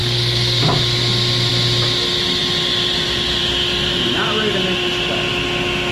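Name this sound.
table saw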